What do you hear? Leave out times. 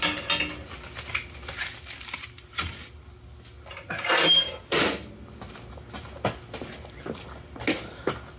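Metal clanks and knocks from a barrel wood stove's door and the foil-wrapped part being handled.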